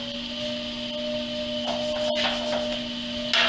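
Electric potter's wheel running with a steady hum and a whine that rises slightly in pitch, under the wet rubbing of hands on spinning clay as the clay is opened up.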